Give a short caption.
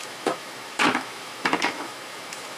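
Pens and a marker picked up and set down on a wooden desk: about half a dozen separate light knocks and clicks.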